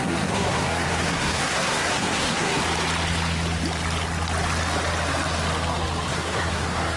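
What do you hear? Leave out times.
Small sea waves washing in over rocks and pebbles, the wash swelling and falling back several times.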